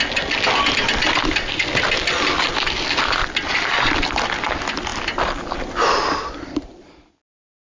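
Irregular clicking, crunching and rattling from a mountain bike on a rocky desert trail, with the bike and its mounted camera being jostled. The sound cuts off abruptly about seven seconds in.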